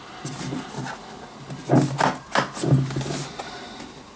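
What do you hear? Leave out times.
Handling of a plastic portable DAB radio on a wooden table: its battery cover is pressed and rubbed by hand.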